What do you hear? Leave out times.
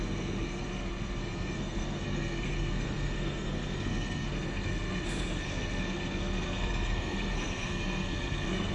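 Cable-factory machinery, a 1250 cantilever twisting (stranding) machine line, running with a steady, dense mechanical whir and several held tones.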